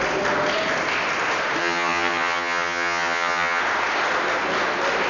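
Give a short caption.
Theatre audience applauding steadily, the clapping of many hands.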